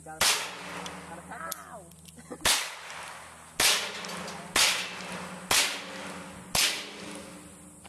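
Six handgun shots fired at a target, each a sharp crack with a short fading tail. The first stands alone, and the other five follow about a second apart.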